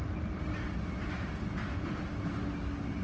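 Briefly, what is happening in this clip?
An airport automated people mover tram running along its concrete guideway, heard from inside the car: a steady rumble with a motor whine and some rattles.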